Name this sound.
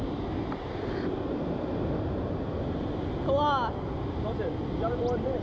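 voices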